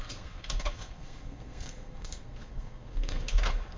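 Computer keyboard keys and mouse buttons being clicked in an irregular scatter of short taps, over a low steady hum.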